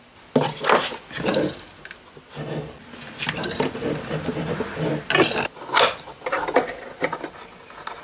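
After about a second of near silence, sharp clicks and knocks with light scraping and rubbing between them as a wooden jig is set on a miter saw's table and a metal hold-down clamp is fitted and tightened against it. The loudest click comes about two-thirds of the way in.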